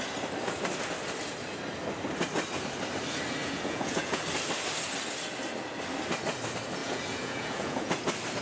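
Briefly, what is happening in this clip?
Freight train of enclosed autorack cars rolling past, a steady loud rumble of wheels on rail with repeated wheel clicks as the cars go by.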